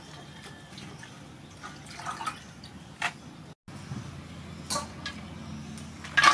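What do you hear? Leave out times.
Water splashing and trickling as lemongrass stalks and herbs are rubbed and rinsed by hand in a stainless steel bowl of water, with scattered clicks and knocks.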